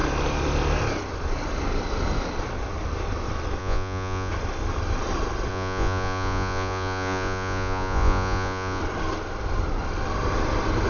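Motorcycle engine running while riding along a dirt road, with steady wind rumble on the microphone; the engine note shifts about a second in.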